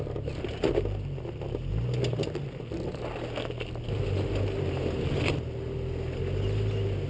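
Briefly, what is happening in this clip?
Jeep Cherokee XJ engine running at low revs as the truck crawls over rocks.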